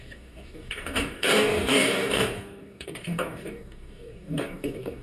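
Sheet-metal access panel being handled and taken off an air handler cabinet: a noisy stretch of scraping and rustling about a second in, then a few short knocks.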